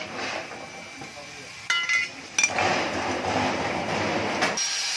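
Cut pieces of a steel motorcycle muffler's gutted baffle clinking and clattering as they are handled, with two sharp ringing clinks about two seconds in, then a rougher clatter. A thin, steady high tone starts near the end.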